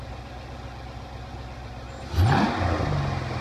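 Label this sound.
car engine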